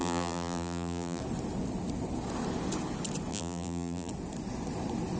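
Sea waves washing in and out on the shore, a steady surf noise that swells and eases, with a few sharp clicks about halfway through and near the end.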